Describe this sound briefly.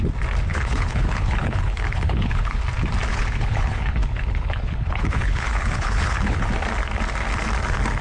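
Low wind rumble on the microphone.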